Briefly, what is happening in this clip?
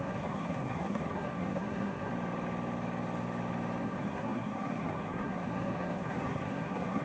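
Cessna 182T's six-cylinder Lycoming IO-540 engine and propeller running steadily at climb power, a constant drone heard inside the cabin.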